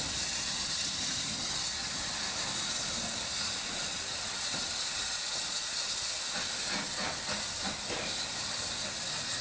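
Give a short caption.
Steady hiss of steam from an LMS Fowler 3F 'Jinty' 0-6-0T tank locomotive, No. 47324.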